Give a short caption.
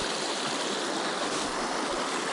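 Shallow rocky trout stream running over riffles: a steady, even wash of flowing water.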